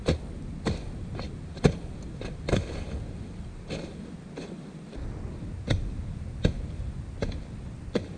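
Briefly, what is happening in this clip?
Machete chopping through brush and small stems.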